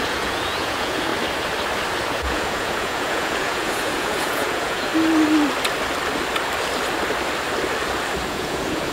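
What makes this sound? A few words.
bird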